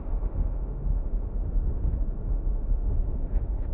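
Off-road Jeep driving slowly along a wet dirt trail: its engine running with a steady low rumble under an even wash of drivetrain and tyre noise.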